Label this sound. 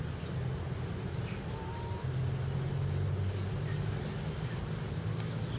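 traffic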